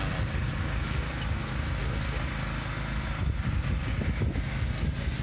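Small engine running steadily: the power unit for a wool press, giving a continuous low rumble.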